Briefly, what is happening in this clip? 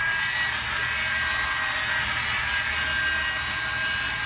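Electric polisher with a wool pad running steadily, buffing rubbing compound into a boat hull. It is a continuous motor whine whose pitch drifts slightly as the pad loads against the surface.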